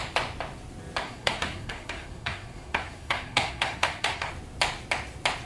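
Chalk writing on a chalkboard: a quick, irregular run of short taps and scratchy strokes as an equation is chalked up.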